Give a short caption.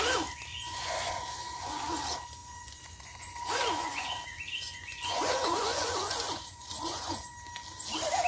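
Electric motor and gears of a 1/12-scale CR12 Tioga RC crawler whining as it climbs, the pitch wavering up and down with the throttle.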